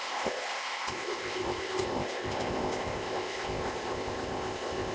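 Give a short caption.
Engine of a 250 kVA generator set running steadily at one constant pitch.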